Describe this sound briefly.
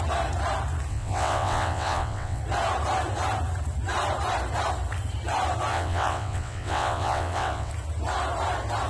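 A large crowd of festival dancers shouting a chant together in celebration.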